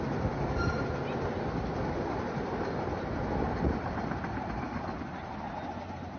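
Steam-hauled 381 mm gauge park railway train running along its track, its wheels and cars clattering, growing fainter as it pulls away. A single sharp thump about three and a half seconds in.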